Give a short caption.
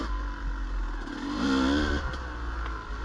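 Enduro dirt bike engine revving up and down repeatedly as it is ridden over a trail.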